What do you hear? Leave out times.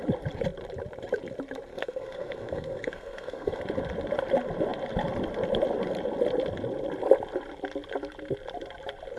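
Muffled underwater sound picked up by a submerged camera: a wash of water noise with scattered sharp clicks over a faint steady hum.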